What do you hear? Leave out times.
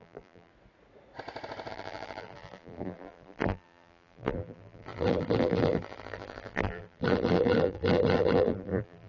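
Full-auto bursts from airsoft electric guns (AEGs): the fast mechanical rattle of the gearboxes cycling.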